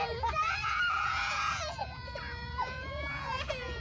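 A young girl crying: a loud, harsh wail about half a second in, then a long, drawn-out cry.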